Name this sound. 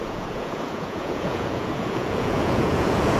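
ocean waves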